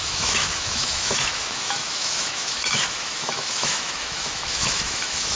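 Wooden spoon stirring a moist breadcrumb-and-vegetable stuffing in a bowl: soft mixing scrapes with scattered irregular clicks of the spoon against the bowl.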